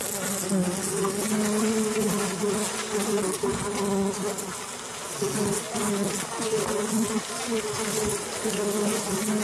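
Bees buzzing: a steady droning hum whose pitch wavers up and down, starting abruptly just after the start.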